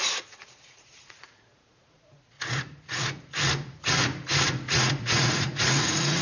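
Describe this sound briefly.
Hand-held power drill with a 7/32-inch bit cutting into the truck bed's sheet steel at the edge of a mounting hole.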